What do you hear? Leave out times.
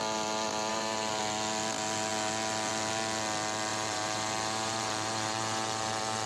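Large two-stroke chainsaw running at high revs while ripping a log lengthwise into planks.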